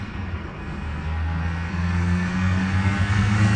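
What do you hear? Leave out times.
Road traffic heard from inside a car.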